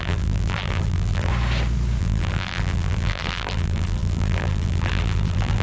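Steady low drone of the fishing boat's engine heard inside the cabin, with repeated rustling swishes of clothing as a man pulls off his work jumper.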